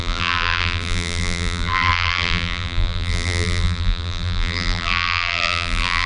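Kayak paddle strokes, a series of swishes through the water at uneven intervals of one to two seconds.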